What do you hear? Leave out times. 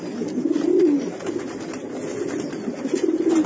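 Racing pigeons cooing: a cock bird's repeated low, rolling coos as it puffs up and turns to court a hen.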